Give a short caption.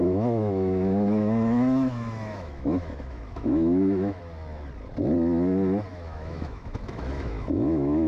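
Two-stroke engine of a 125 Beta RR Racing enduro bike, revving up and falling back in about eight bursts as the throttle is opened and shut over and over while riding the track.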